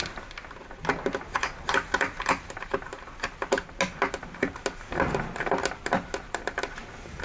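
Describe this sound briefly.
Irregular clicking and rattling of hands twisting the plastic binding-post knobs on a speaker's terminal plate and handling the speaker wire while the wire is tightened in place.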